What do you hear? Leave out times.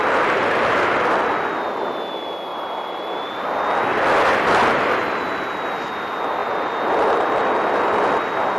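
Wind rushing over the wing-mounted camera of a Bixler v1.1 foam RC plane, swelling and fading repeatedly as the plane glides and banks.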